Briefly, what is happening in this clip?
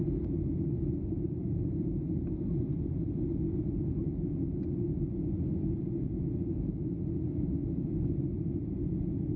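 Steady cabin noise inside a Boeing 737-800 in flight: a constant low rumble of engine and rushing airflow heard from a window seat.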